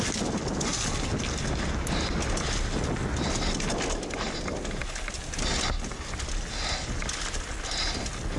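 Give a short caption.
Mountain bike ridden fast down a dirt and rock singletrack: tyres rolling and crunching over the ground, with repeated knocks and rattles from the bike over bumps, and wind buffeting the microphone.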